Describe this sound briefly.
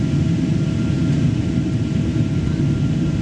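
Boeing 777-200 cabin noise on approach, heard from a window seat by the wing: a loud, steady roar of engines and airflow, heaviest in the low range, with a few faint steady tones above it.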